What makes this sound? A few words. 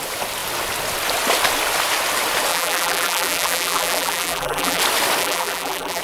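waves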